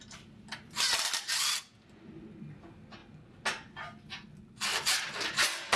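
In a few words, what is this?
power drill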